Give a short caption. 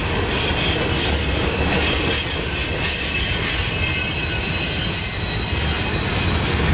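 Norfolk Southern mixed freight train rolling past: tank cars, covered hoppers and boxcars running steadily over the rails, with a steady high-pitched squeal from the steel wheels and a clatter of wheels over the rail joints.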